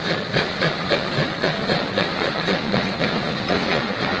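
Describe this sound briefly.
USATC S160 2-8-0 steam locomotive pulling away with its train: a steady beat of exhaust chuffs over hissing steam, fading slowly as the coaches run past with wheel clicks.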